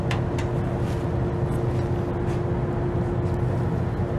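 Commercial kitchen extraction fans running with a steady hum and drone, with a few light clicks.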